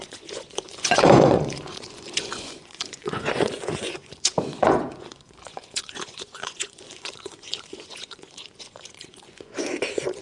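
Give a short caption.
Close-miked eating sounds of a person sucking and chewing spicy beef bone marrow: many small clicks and smacks.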